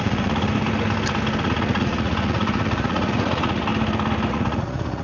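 An engine idling steadily with an even low hum; its note drops a little about four and a half seconds in.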